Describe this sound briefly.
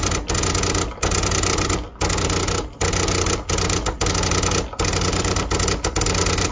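The vibratory pump of a Gaggiuino-modded Gaggia Classic Evo Pro is buzzing as it brews an espresso shot.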